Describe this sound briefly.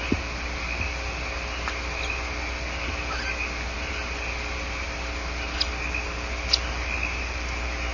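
Crickets trilling steadily at a high pitch over a constant low hum.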